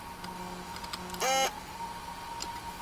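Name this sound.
desoldering gun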